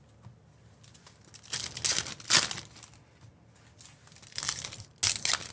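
Foil wrapper of a Topps Star Wars Galaxy Chrome trading-card pack crinkling and tearing as it is opened by hand, in two bursts: one about 1.5 seconds in and a longer one near the end.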